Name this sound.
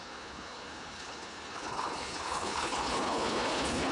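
freight train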